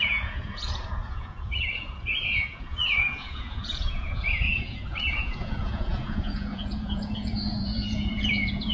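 Songbirds singing: a run of short, down-slurred notes repeated about once or twice a second, over a steady low hum and rumble.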